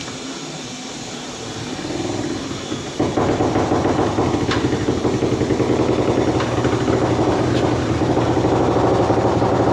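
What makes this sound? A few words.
truck engine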